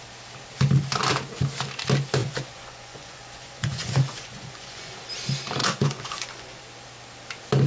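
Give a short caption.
Plastic clicking and clacking of a Rex Cube's corners being turned quickly by hand, coming in rapid flurries of clicks with brief pauses between them.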